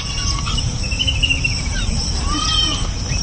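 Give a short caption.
Insects chirring steadily in a continuous high-pitched trill.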